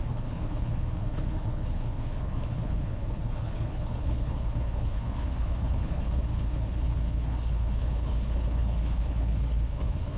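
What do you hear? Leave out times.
Semi-truck's diesel engine and tyre noise heard from inside the cab while cruising at highway speed: a steady low rumble.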